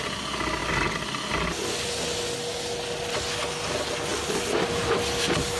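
A cordless drill with a Forstner bit finishes boring a hole through plywood. About one and a half seconds in, a steady hiss with a constant hum takes over: a vacuum cleaner running. A few light knocks follow as its hose is pushed into the new hole.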